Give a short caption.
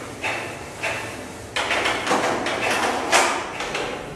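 Inkjet printers at work: paper feed and print-head carriage whirring in short passes that start and stop sharply, with clicks between them.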